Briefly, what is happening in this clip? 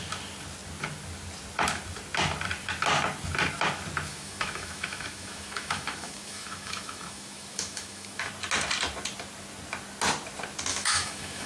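Irregular small clicks and taps of a hand screwdriver working out the hard-drive bay screws on the plastic underside of an HP 630 laptop, with a few sharper clicks now and then.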